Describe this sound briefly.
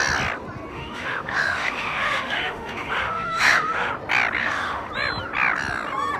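A flock of silver gulls calling all at once, many short harsh squawks overlapping without pause.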